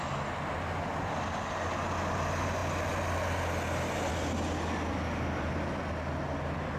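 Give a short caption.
Road traffic at a busy intersection: cars, a city bus and a semi truck driving past and idling, with a steady low engine drone.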